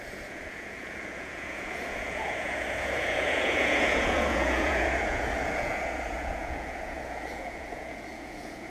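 A car passing by and driving away on the road: tyre and engine noise builds over a few seconds, is loudest a little before the middle, then fades.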